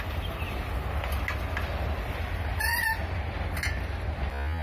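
Low steady rumble of wind on the microphone, with a few light clicks and one short high squeal about three seconds in.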